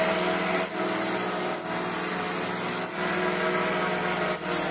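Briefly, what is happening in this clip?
The 190cc Honda single-cylinder four-stroke engine of a walk-behind push lawn mower running steadily at a constant speed while cutting grass, with a few brief dips in level.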